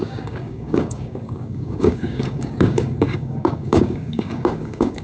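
Hands handling and prying at a tight-fitting cardboard headphone box to open it: scattered, irregular clicks and taps of card and packaging.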